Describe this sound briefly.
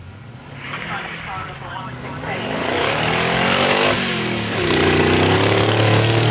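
Westfield SEight's Rover V8 accelerating hard up a hillclimb course, its pitch climbing and falling back at each gear change.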